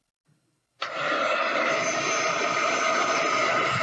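Handheld electric heat gun switched on about a second in, then running with a steady rush of air over its motor hum, blowing hot air to shrink a shrink-wrap sleeve tight around a sublimation tumbler.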